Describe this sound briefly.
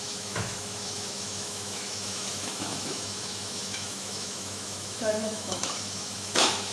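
Iron kadai of potatoes, spice powders, oil and a little water sizzling steadily over a gas burner, a constant hiss with a few sharp clicks, as the sambar base starts to cook toward the boil.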